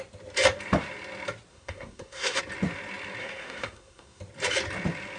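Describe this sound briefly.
Rotary-dial desk telephone being dialled: the finger dial is wound round and spins back several times, each return a short mechanical whirr with quick clicks.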